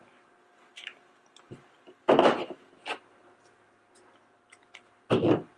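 Plastic toy figure and its snap-on plastic clothing pieces being handled: scattered light clicks and taps, with two louder knocks, one about two seconds in and one about a second before the end, as the figure is set down.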